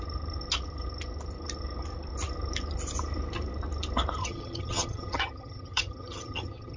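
Close-up eating sounds of rohu fish curry eaten by hand: wet chewing, lip smacks and sucking clicks at irregular moments, the sharpest about five seconds in, over a steady low hum.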